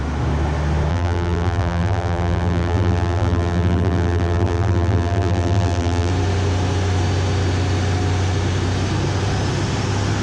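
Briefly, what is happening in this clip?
A motor boat's engine running steadily at cruising speed under way, a low drone over the rushing noise of the wake and water against the hull.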